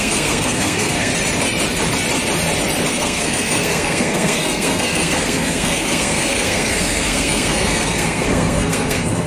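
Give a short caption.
Express passenger train passing at speed over a railway bridge.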